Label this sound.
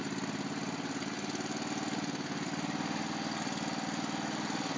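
lawn mower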